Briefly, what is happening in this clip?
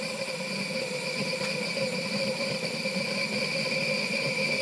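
3D-printed plastic ThermoJet pulsejet on propane.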